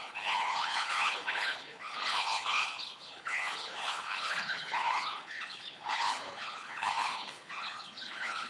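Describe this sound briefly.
A flock of flamingos calling continuously, a dense chorus of overlapping goose-like honks.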